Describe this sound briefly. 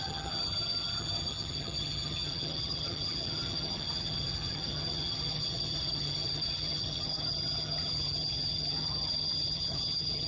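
Steady outdoor ambience by the stream: several held high-pitched tones whine together over a low rumble, with no clear single event.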